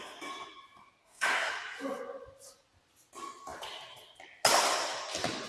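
Badminton rackets striking a shuttlecock in a rally: about four sharp hits one to two seconds apart, each ringing on in the hall's echo, the loudest about four and a half seconds in.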